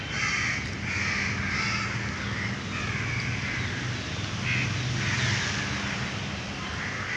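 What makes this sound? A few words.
crow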